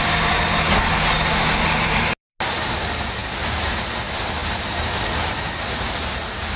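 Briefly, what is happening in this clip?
Heavy diesel engine of a truck-mounted concrete pump running steadily while it pumps concrete.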